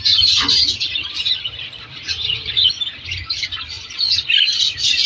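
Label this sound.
lovebird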